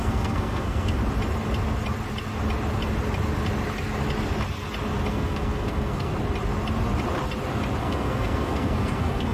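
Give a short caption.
Inside the cab of a Volvo semi truck on the move: steady diesel engine drone and road rumble.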